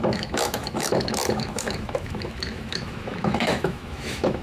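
Screwdriver with a T20 Torx bit backing out a screw from a plastic air-intake snorkel: irregular clicking in short clusters as the handle is turned back and forth.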